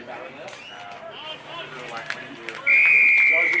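An umpire's whistle blows one long blast of about a second near the end, a single steady note sagging slightly in pitch. Before it come indistinct shouts and voices and a couple of sharp knocks.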